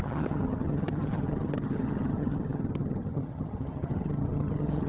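Motorcycle engine running steadily as the bike rides along, heard from the rider's seat, its exhaust giving a fast, even pulsing.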